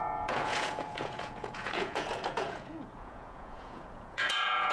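BMX bike striking steel, giving a loud ringing metallic clang that fades, then a run of sharp knocks and rattles of the bike and tyres landing. About four and a half seconds in, another loud ringing clang follows.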